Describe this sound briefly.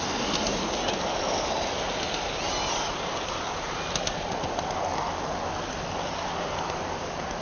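Large-scale garden model train running along its track, heard from on board: a steady rushing of wheels and motor, broken by a few sharp clicks.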